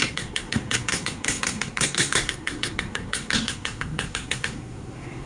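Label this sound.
paintbrush tapping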